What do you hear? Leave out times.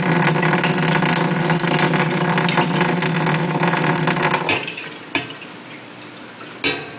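A leaking coffee urn's spigot.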